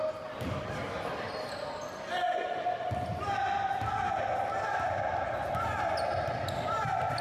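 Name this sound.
basketball game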